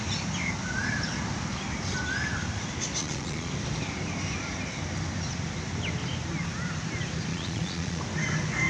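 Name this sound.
bird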